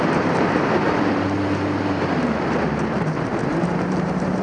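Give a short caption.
Jet ski engine running hard with a rush of water and wind noise. The engine pitch holds.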